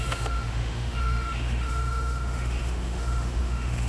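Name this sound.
squirrel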